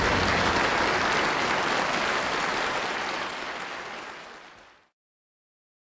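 Audience applause fading out, gone to silence about four and a half seconds in.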